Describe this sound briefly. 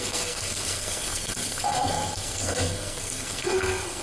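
Prawn-head pakoras sizzling as they deep-fry in hot oil in a wok, fried crisp and deep brown. A spatula knocks and scrapes in the pan as the fritters are lifted out.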